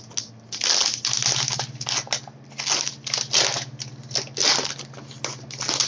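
Plastic-foil wrapper of an Upper Deck SPx hockey card pack crinkling and crackling as it is handled and torn open. It comes as a run of irregular rustles, roughly two a second, with the cards inside shifting.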